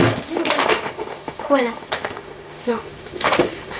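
A sharp knock of hard plastic on a tabletop just after the start, followed by a few lighter taps, amid children's talk.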